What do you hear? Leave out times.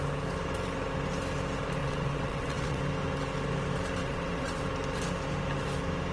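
Small single-cylinder petrol engine of a concrete vibrating screed running steadily, with light scraping and clinking from shovels working the wet concrete mix.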